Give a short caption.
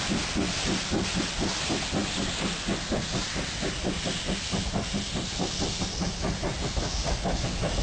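Two steam locomotives, a C11 and a C12 running double-headed, hissing steam with exhaust chuffs that start slow and quicken as the train gets under way.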